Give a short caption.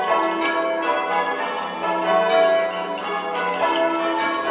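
A ring of six church bells being rung in changes, with the tenor at about 13 cwt sounding E and the back five cast by Joseph Hatch in 1605. They are heard from the ringing chamber beneath the bells. The strokes follow one another in a steady, continuous run.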